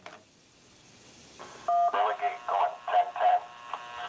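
Handheld two-way radio's speaker playing back a transmission, typical of a simplex repeater replaying what it recorded. After a few key clicks and a hiss, a short two-tone DTMF beep sounds about two seconds in, followed by a thin, narrow-band voice over the radio.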